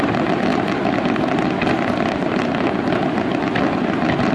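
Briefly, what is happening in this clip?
Pirotecnia Peñarroja fireworks display: a dense, continuous barrage of bursts and bangs.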